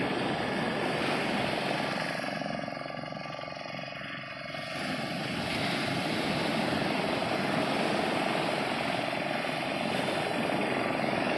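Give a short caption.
Sea surf breaking and washing on the shore in a steady rush.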